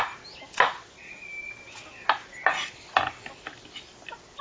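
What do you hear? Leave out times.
Kitchen knife chopping a red bell pepper on a wooden cutting board.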